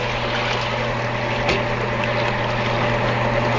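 A steady low motor drone with a constant hum, over a continuous rushing noise.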